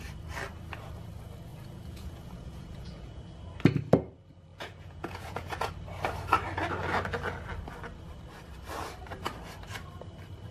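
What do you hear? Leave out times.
Pie dough being handled and pressed into a foil pie tin on a plastic mat: scattered taps, clicks and scrapes.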